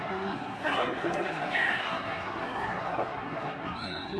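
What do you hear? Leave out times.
Crowd voices and shouting in a large arena throughout.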